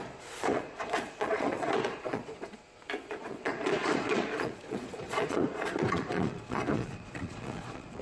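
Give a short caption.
Irregular knocks, clicks and rubbing from hands and a socket tool handling hardware inside the bare metal door shell of a 2002 Jeep Liberty.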